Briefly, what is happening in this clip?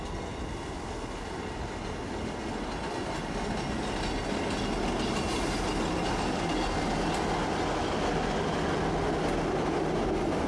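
A Class 158 diesel multiple unit running into the platform, its underfloor diesel engines and wheels on the rails growing louder as it draws alongside. The sound eases as the train slows to a stand.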